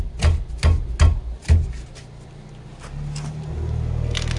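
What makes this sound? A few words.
wrench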